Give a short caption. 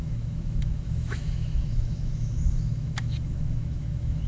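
Steady low rumble with a faint, even hum over it, and a few light sharp clicks.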